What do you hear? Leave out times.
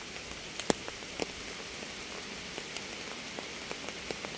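Rain falling: an even hiss dotted with many close, individual drop impacts.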